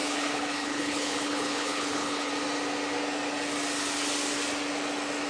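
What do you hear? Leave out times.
Pressure washer running, its motor and pump holding a steady hum under the hiss of the spray, laying foam on a car. The hiss swells and eases now and then as the lance moves.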